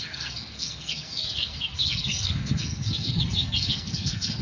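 Many small birds chirping in short, quickly falling notes, thickest in the second half, over a low rumble.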